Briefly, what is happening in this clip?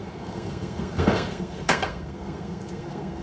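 Kitchen utensils clinking against dishes, with a couple of short scrapes.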